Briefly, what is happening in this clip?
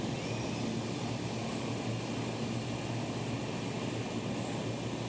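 Kintetsu 22000 series electric train standing at an underground platform, its on-board equipment giving a steady hum and rush that echoes in the station. A few short high ticks are heard in the latter half.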